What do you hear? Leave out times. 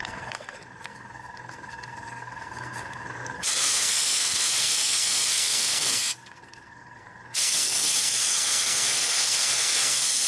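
Dual-action gravity-feed airbrush spraying paint, a loud, even hiss of air. It comes in three stretches.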